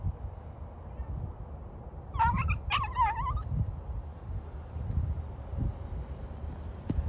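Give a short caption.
A dog whining and yipping in short calls.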